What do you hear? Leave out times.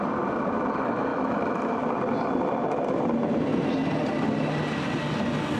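Electric locomotive 1752 arriving and rolling slowly past at close range with a rake of DB passenger coaches, the wheels running on the rails.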